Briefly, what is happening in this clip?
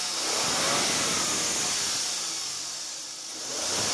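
Suzuki Grand Vitara engine running with its accessory belt and A/C compressor turning.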